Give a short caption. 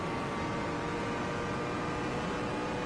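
Motorcycle engine under way. It holds a steady note.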